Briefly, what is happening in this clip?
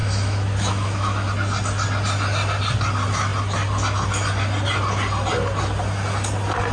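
Heavily pregnant beagle panting fast and steadily, as a bitch does in labour, over a steady low hum.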